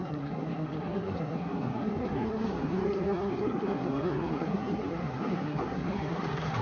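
Truck engine running steadily and road noise as heard inside the cab while driving, with a faint regular ticking.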